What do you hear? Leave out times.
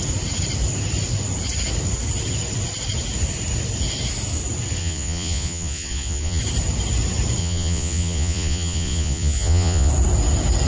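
Night insect chorus of crickets.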